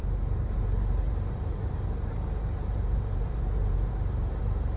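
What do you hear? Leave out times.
A pot of water at a rolling boil on a stovetop burner: a steady, low, rumbling noise with no clear splashes or knocks.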